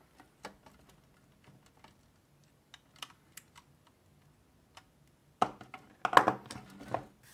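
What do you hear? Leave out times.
Diagonal cutters snipping and prying at solder joints and pins on a circuit board to break the metal away: irregular sharp clicks and snaps, with a few louder snaps spread through.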